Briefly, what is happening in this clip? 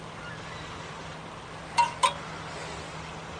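Steady rush of a shallow stream running over rocks.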